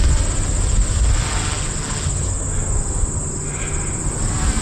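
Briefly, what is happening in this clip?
Eachine 180 direct-drive RC helicopter's electric motors and rotors whining and buzzing in flight.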